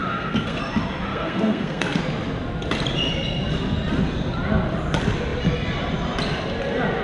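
Badminton rackets hitting a shuttlecock in a rally: several sharp cracks an irregular second or so apart, echoing in a large gym hall, over the steady chatter of many players.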